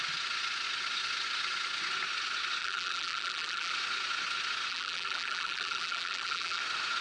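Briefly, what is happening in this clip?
Steady mechanical buzz and rattle from an idling 125 cc scooter, carried through the action camera's mount.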